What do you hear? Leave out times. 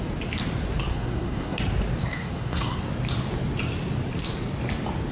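Close-up eating sounds: chewing and wet mouth sounds, with a metal spoon clicking and scraping against porcelain bowls.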